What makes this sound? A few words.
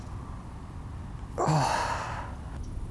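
sigh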